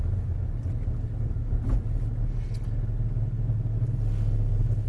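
Chevrolet Camaro engine running steadily at low revs, a low rumble heard from inside the cabin, with a faint click about two seconds in.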